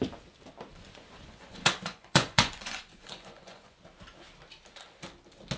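Scattered sharp clicks and knocks from an aluminium instrument carrying case being set down, its catches snapped open, the meter lifted out and the lid shut. The loudest knocks come about one and a half to two and a half seconds in.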